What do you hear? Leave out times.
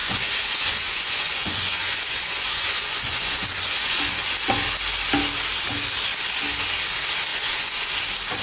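Tomatoes, onion and garlic sizzling steadily in hot oil in a stainless steel frying pan, stirred with a slotted spatula that scrapes and knocks against the pan now and then.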